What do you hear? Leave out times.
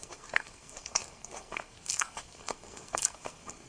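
Close-miked chewing and mouth sounds of a person eating chili momos, steamed dumplings coated in chili sauce: many short sharp smacks and clicks throughout.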